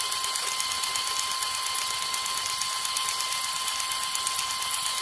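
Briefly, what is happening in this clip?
Small motor of a miniature tractor driving a homemade miniature chaff cutter through a belt and pulley, giving a steady high-pitched whine while hand-fed green grass stalks are chopped.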